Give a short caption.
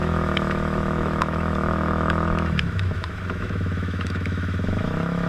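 Motorcycle engine running under way, its revs dipping and climbing again several times as the throttle is eased off and opened.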